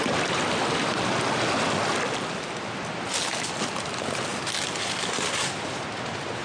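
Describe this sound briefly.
Creek water flowing over rocks, a steady rushing hiss.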